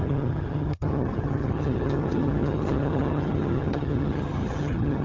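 Steady low background rumble with a few faint clicks as a battery cable clamp is handled and lifted off its post. The clamp was fitted over the plastic cap still on the post, which is why the truck would not start. The sound drops out for an instant about a second in.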